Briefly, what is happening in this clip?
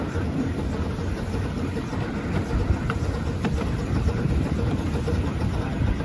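Exmoor-built miniature steam locomotive running along narrow-gauge track, heard from just behind its cab: a steady low rumble of wheels on rails with scattered sharp clicks.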